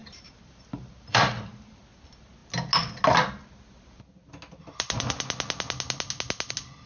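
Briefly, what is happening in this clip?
Glass jars, glass clamp lids and their wire bails clinking and clacking as they are set down one by one in a metal frying pan, a handful of sharp knocks.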